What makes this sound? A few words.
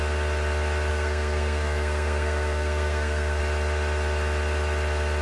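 electrical hum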